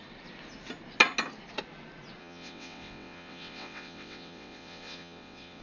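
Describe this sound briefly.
Long iron bar striking the concrete of a niche tomb being broken open.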